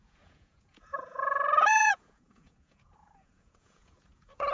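Sandhill crane calls: two loud rolling, trilled calls, the first about a second in and lasting about a second, the second near the end, each rising in pitch at its close.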